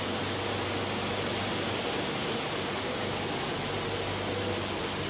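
Foam tape coating machine line running: a loud, steady rushing noise of motors and air, with a steady low hum underneath.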